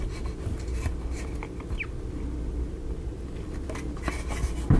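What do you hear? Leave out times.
Light clicks, taps and scraping of thin wooden model-kit pieces being handled and pressed into place.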